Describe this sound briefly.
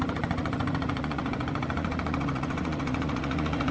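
Light two-bladed helicopter's engine and rotor running steadily as it comes in, hovers and sets down on the pad.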